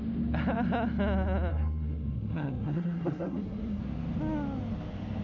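Steady low rumble of wind and street noise picked up while riding a bicycle, with a voice speaking or humming indistinctly in short phrases over it and a laugh at the very end.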